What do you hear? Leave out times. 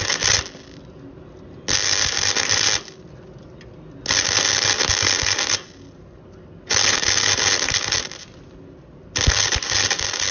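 MIG welder laying a bead along a car's steel pinch weld in short runs.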